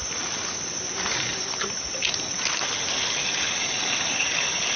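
Steady high-pitched drone of insects, with two sharp clicks close together a little over two seconds in.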